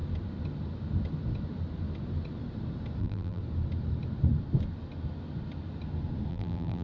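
Ford Mustang cabin noise while driving: a steady low rumble of engine and road, with two thumps about four and a half seconds in.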